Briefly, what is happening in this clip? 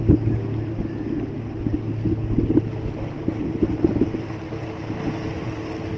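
A small engine hums steadily on the outrigger boat, with scattered knocks from the fishermen handling the line and bamboo frame as they haul in a hooked yellowfin tuna.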